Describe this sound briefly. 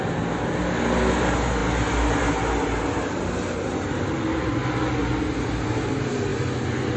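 Several dirt-track race cars running laps together, their engines blending into a steady droning rumble that swells and fades as the pack passes, heard from the grandstand.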